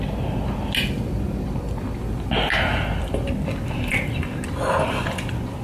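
A person chewing a mouthful of burger close to the microphone: soft wet chewing, with three sharp clicks spaced a second or so apart.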